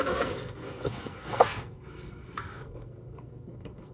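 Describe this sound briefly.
Knockoff Benchmade folding pocket knife cutting the packing tape on a cardboard shipping box.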